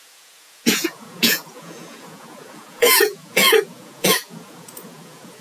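A person coughing five times: two smaller coughs about a second in, then three louder coughs in quick succession.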